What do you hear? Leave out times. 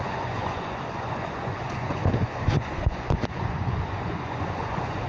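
Wind rushing across the microphone, a steady noise broken by a few small knocks.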